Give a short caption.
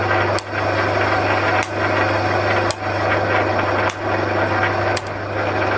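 Lathe running steadily, driving a Eureka form relieving tool that is form-relieving the teeth of a gear cutter.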